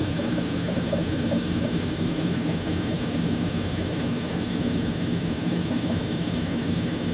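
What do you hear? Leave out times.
Kitchen tap running steadily into a stainless steel sink while a plastic cup is rinsed under it.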